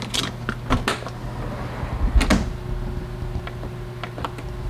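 Dishwasher being loaded and started: sharp plastic clicks and knocks as the detergent dispenser is filled and snapped shut and the door is closed, the loudest about a second in and halfway through, then soft ticks of the control-panel buttons being pressed. A faint steady hum sets in after the loud knock.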